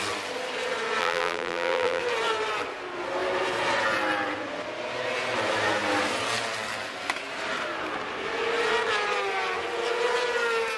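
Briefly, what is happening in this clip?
Several World Superbike racing motorcycles at full throttle, their engine notes climbing in pitch and dropping back again and again as they shift up through the gears, overlapping one another.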